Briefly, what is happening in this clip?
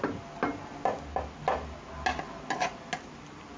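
Chopsticks scraping and tapping against a metal wok and a serving bowl as stir-fried beef and peppers are pushed out of the wok. The sound is a scatter of sharp, irregular clicks and knocks, coming in two bunches.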